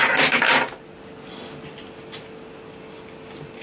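A man's voice finishing a short phrase, then near silence: room tone with a faint steady hum and a couple of small, faint clicks.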